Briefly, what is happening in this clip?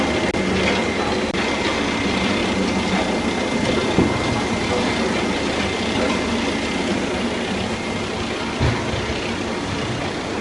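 Pouch packing line running: conveyors and drive machinery give a steady mechanical din with a constant high whine and a few scattered knocks.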